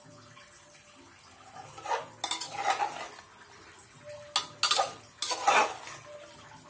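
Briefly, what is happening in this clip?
Metal ladle scraping and clinking against the inside of a metal pressure cooker pot while stirring chunks of raw papaya and soaked chana dal.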